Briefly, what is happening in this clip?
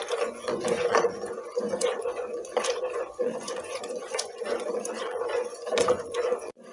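A spoon stirring thick atole in a stainless steel pot.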